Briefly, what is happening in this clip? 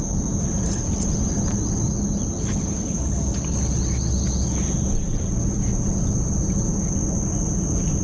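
Steady high-pitched buzz of insects from the mangroves, held without a break, over a constant low rumble.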